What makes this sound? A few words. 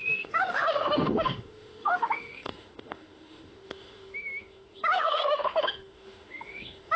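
turkey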